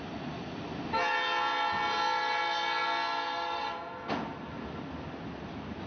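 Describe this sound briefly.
Freight train passing with its locomotives' air horn blowing.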